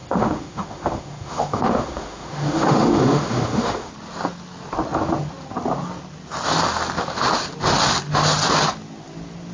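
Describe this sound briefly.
An infant rocker being unboxed: plastic-wrapped parts rustling and crinkling as they are pulled from a cardboard box, with scattered sharp clicks and knocks of cardboard and parts being handled.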